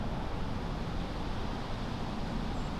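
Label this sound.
background noise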